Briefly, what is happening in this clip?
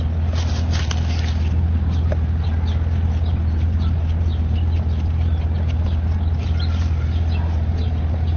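A steady low machine hum, with many short high chirps and ticks scattered over it.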